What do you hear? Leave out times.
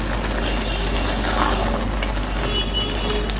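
Beans and plantain porridge simmering in a pot, a steady bubbling hiss with scattered small pops, while it is stirred with a silicone spatula.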